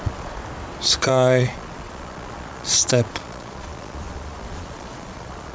Skoczów, Poland - meet my walk 02
special recording by Wojciech Kucharczyk for the project with Carsten Stabenow for Art Meetings Festival, Kiev, 2015.
part 02/04.
zoom H2.